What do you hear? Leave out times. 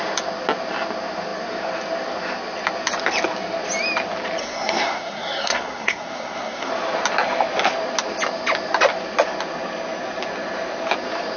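Newborn kittens shifting about on the fabric lining of a basket: scattered small clicks and rustles.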